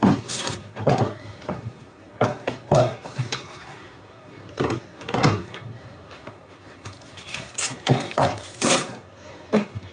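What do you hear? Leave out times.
Irregular knocks, thuds and clicks at a front door, a dozen or so spread unevenly, some sharp and loud, with a light jangle like keys.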